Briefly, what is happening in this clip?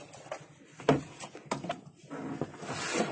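Irregular knocks and thumps on a small fishing boat's deck and gunwale while a large billfish is handled aboard, with a low steady hum underneath.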